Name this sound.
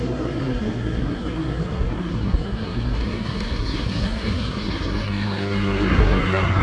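engine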